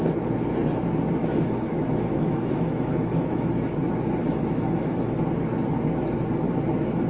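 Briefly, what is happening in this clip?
Pringles potato crisps being bitten and chewed, with a few short, sharp crunches spread through a steady background hum.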